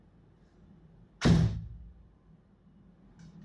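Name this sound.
bow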